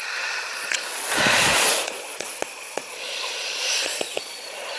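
Breathy hiss close to the camera microphone, with a louder, deeper swell about one and a half seconds in and a scatter of sharp clicks from handling the camera while filming.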